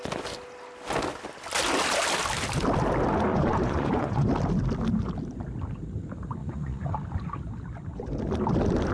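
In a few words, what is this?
water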